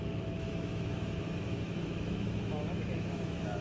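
Woodworking machinery running in the workshop, a loud steady drone with constant low hum tones and a steady higher whine.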